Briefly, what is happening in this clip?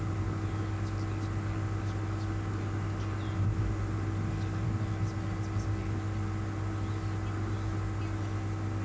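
Steady low room hum with a few faint constant tones above it, like a fan or electrical equipment running.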